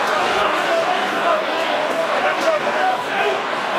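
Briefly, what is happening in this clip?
Arena crowd of many voices shouting and cheering at a steady level during a heavyweight boxing bout.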